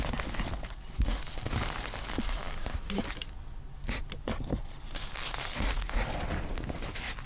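Hands digging into and crushing loose powdered gym chalk and crumbling reformed chalk pieces: irregular dry crunches over a soft powdery hiss, with a few sharper crunches standing out.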